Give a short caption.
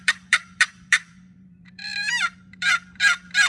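Wooden turkey box call, a bloodwood lid inlaid with white cedar on a solid mahogany box, played by hand.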